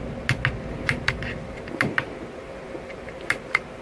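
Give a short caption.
Small tactile push buttons on a DDS function generator board clicking as they are pressed, about eight presses, each giving a quick double click. The presses step the frequency setting down and switch the output on.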